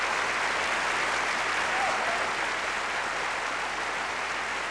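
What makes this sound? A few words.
audience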